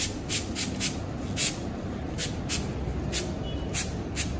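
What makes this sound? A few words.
scissors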